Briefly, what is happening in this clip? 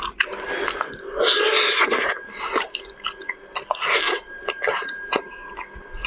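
Close-miked eating of braised snails: shells clicking against each other and against the fingers, the snail meat sucked out of the shells, and chewing.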